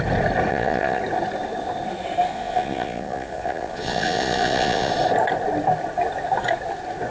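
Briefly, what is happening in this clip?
Scuba diver breathing through a regulator underwater.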